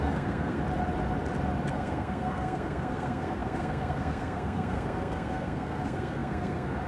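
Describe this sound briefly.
Train running steadily on the line: a low rumble with a constant mid-pitched whine and faint clicks, easing off slightly.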